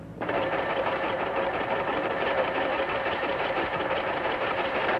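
A machine running steadily with a fast, even clatter over a steady hum, cutting in abruptly about half a second in.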